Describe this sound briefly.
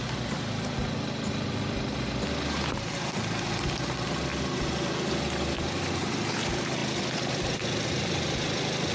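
A car engine runs steadily at idle for most of the time.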